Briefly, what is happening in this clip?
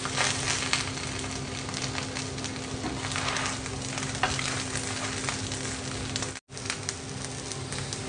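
Bánh xèo sizzling steadily as it fries in oil in a nonstick pan, with a few taps and scrapes of a wooden spatula against the crêpe and pan.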